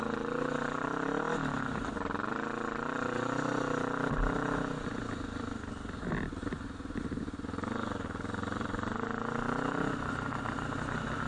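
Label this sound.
ATV engine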